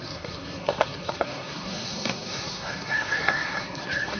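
Ducklings feeding from a grain tray, with sharp clicks of bills pecking about a second in and short peeping calls near the end, over a steady low hum.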